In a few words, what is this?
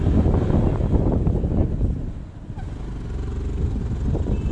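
car horn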